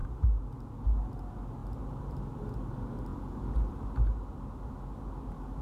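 Steady low background rumble, with several dull low thumps scattered through it.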